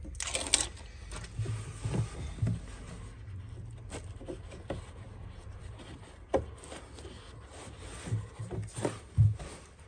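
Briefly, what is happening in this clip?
Hands pressing and smoothing a carpet panel onto double-sided tape against a vehicle's bulkhead: intermittent rubbing and scuffing of the carpet, with scattered short knocks and clicks.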